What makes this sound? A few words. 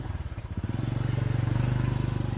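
engine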